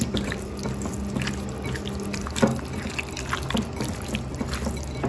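A hand squishing raw red snapper pieces with turmeric and salt in a glass bowl: wet squelching with many small scattered clicks.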